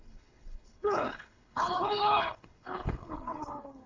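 Wordless roaring yells from a child during play wrestling: three loud cries, the last one sliding down in pitch, with a thump about three seconds in.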